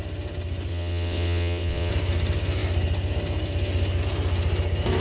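Engine of a Polaris Ranger side-by-side idling, a low, even throb.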